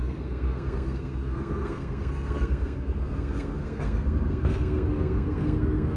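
Vintage New York City subway train rolling slowly past on the elevated track: a low rumble with a wheel click over the rail joints about once a second, growing louder, and a steady motor hum joining about four and a half seconds in.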